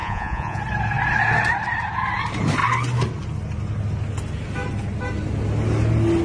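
Traffic collision between a truck and a car: tyres squealing in a wavering whine, then a sharp crash about two and a half seconds in, over a steady low engine rumble.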